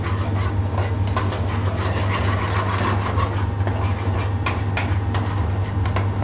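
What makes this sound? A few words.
spoon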